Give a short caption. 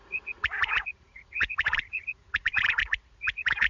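Common quail calling: several phrases of two or three sharp, quick notes, with soft short paired notes between them.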